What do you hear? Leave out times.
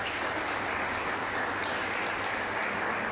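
Audience applauding.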